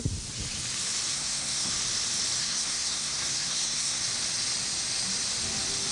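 Meat fillet sizzling in oil and orange juice in an aluminium frying pan: a steady hiss of frying, over a low flame. A short knock comes about a quarter second in, and the sizzle grows a little louder over the first second.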